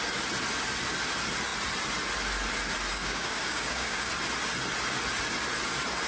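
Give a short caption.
Handheld hair dryer blowing steadily as it dries wet hair.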